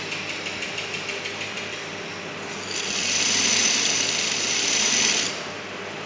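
Juki industrial sewing machine stitching down pleats in cotton fabric, its motor humming steadily. About three seconds in it runs faster and louder for roughly two and a half seconds, then drops back to a slower run.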